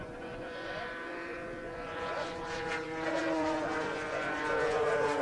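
Model aircraft's Laser 160 inline twin four-stroke glow engine running in flight with a steady propeller note. The pitch sinks slowly and the sound grows louder toward the end, peaking about five seconds in.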